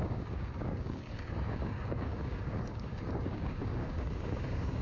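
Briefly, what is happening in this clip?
Wind buffeting the microphone of a handlebar-mounted camera while a mountain bike rolls fast over a dry dirt and gravel trail. Tyre and frame rattle run throughout.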